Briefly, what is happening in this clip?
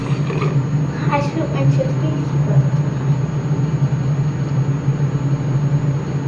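Teeth being brushed with a manual toothbrush.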